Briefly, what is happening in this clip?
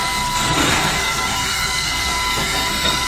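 Two Zemismart M027 smart curtain motors driving along a curtain rod to open the curtains: a steady electric motor whine.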